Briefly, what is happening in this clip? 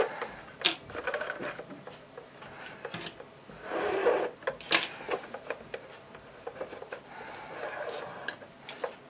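Hand leatherwork at a bench: three rubbing, scraping passes, with small clicks and taps between them.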